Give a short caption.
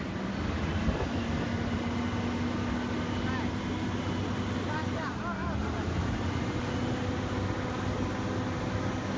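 Scania truck's diesel engine held at steady raised revs.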